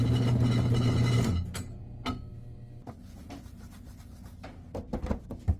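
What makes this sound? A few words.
dough divider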